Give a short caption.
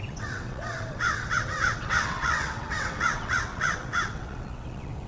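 Crow cawing.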